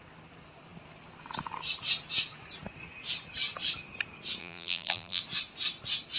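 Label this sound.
animal calls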